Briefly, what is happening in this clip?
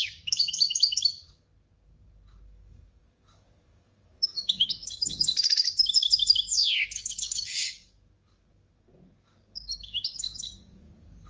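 European goldfinch singing.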